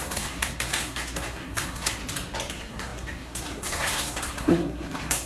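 Irregular clicks, knocks and scuffs of people moving about and settling into chairs in a room, with one louder thump about four and a half seconds in.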